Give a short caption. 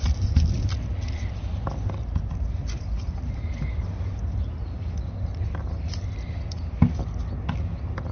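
Garlic cloves being peeled by hand: the dry, papery skins rustle and crackle.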